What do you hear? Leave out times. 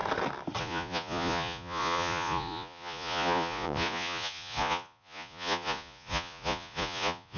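Cardboard boxes being opened by hand: a knife scraping through packing tape, flaps and contents rustling and scraping, with many sharp knocks as things are handled on the desk.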